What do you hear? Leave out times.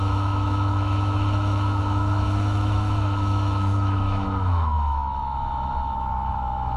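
Apprentice S15e's brushless electric motor and propeller whining from the onboard camera, with wind rushing over the microphone.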